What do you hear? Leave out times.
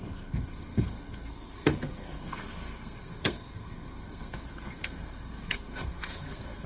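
A steady high-pitched insect chorus runs over a low rumble from the boat.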